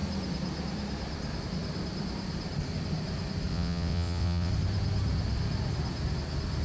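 Steady high-pitched insect chorus with a fine even pulse, over a low steady rumble that swells slightly about halfway through.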